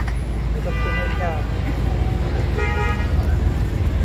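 Steady low rumble of road traffic, with two short held tones about a second in and near three seconds in.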